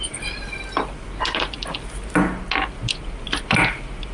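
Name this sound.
headphones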